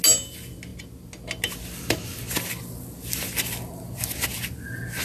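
A screwdriver working the metal retaining clip on a parking brake cable at a drum brake backing plate. There is one sharp metallic click with a short ring about a quarter second in, a smaller click about two seconds in, and a few faint ticks and scrapes. Otherwise it is near silence.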